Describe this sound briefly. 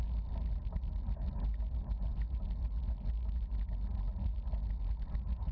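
Wind buffeting the microphone of a camera riding along on a road bicycle, a steady low rumble mixed with tyre and road noise, with a few brief clicks.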